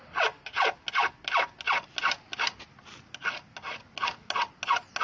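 Hand file rasping back and forth over the flattened tip of a steel nail, about three even strokes a second, thinning the tip down to shape a homemade drill bit.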